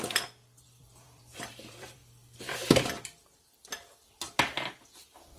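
A few separate clinks and knocks of a utensil against a stainless-steel pan of rice in oil, the loudest about halfway through. A low hum stops at about the same moment.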